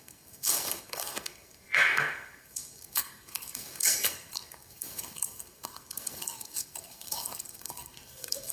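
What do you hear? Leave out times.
Green glitter slime squeezed and stretched by hand, with sticky crackles, squelches and small pops.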